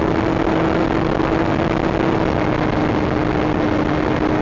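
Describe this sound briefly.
Onboard sound of a HobbyKing TL2000 RC plane's electric motor and propeller running at steady high throttle through takeoff and climb: a steady hum over a constant rush of noise.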